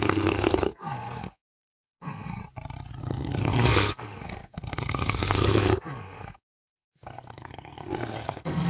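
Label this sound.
jaguar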